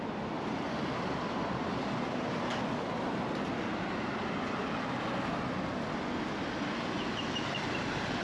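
Steady street traffic noise: an even rush of passing cars with no distinct engine note.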